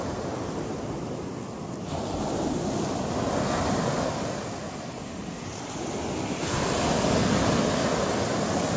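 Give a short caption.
Small sea waves breaking and washing up the shore.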